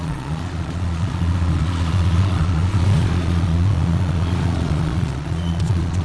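A steady low rumble that swells slightly about one and a half seconds in, with a few faint light clicks near the end.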